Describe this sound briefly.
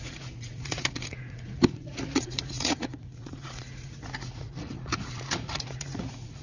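Small spiral-bound paper notebooks being handled: pages and covers rustling and tapping as a notebook is closed and slid back into a cardboard display box among the others.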